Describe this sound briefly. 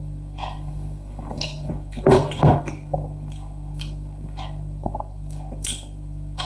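Mouth sounds of a man tasting a non-alcoholic pale ale: small smacks and ticks.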